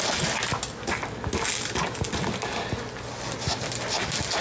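Coarse salt crunching and grating in irregular clicks, several a second, as a metal rod rams it down into the body cavity of a whole striped bass.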